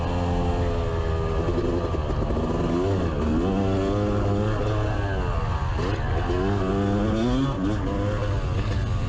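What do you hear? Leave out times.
Yamaha YZ250 single-cylinder two-stroke dirt bike engine under way, revving up and falling off again and again as it accelerates and backs off around the track, over a steady low rumble.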